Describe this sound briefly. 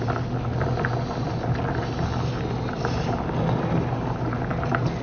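A large pot of water with mini potatoes at a rolling boil, with steady bubbling and many small pops.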